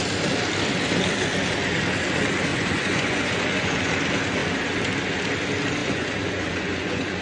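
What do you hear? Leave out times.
Model trains running on a layout: a steady rolling rattle of small metal wheels and motors on metal track.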